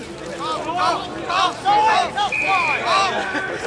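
Several voices shouting and calling out at once during a rugby scrum, with one short steady whistle note about two and a half seconds in.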